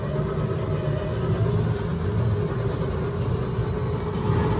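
Ride vehicle's engine running steadily as it moves along, a low even rumble heard from the passenger seat.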